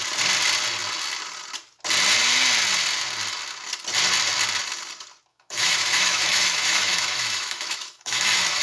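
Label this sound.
blender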